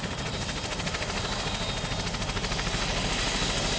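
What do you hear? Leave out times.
Boeing CH-46 Sea Knight tandem-rotor helicopter taxiing with its rotors turning. Its twin turboshaft engines give a steady high whine over the rotor rumble, and the sound grows louder over the first two-thirds as it comes closer.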